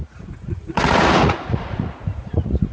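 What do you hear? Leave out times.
Staged battle pyrotechnics on a film set.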